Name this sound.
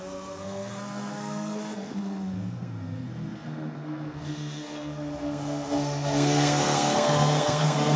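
race car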